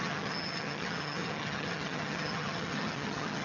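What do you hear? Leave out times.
Wirtgen W 250 large cold milling machine running, its diesel engine giving a steady low drone under a dense mechanical noise, with faint high squeaks coming and going.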